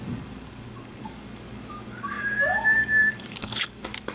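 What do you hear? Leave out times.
Puppy whining.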